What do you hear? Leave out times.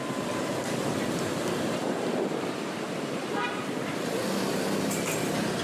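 Steady outdoor road-traffic noise with a short horn toot.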